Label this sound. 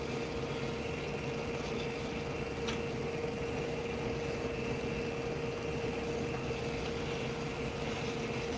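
disc sander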